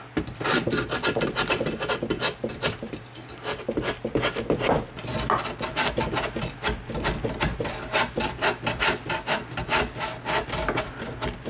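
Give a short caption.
Curved drawknife shaving a wooden log clamped in a vise: repeated scraping strokes, first uneven.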